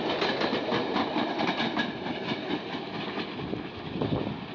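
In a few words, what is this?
steam train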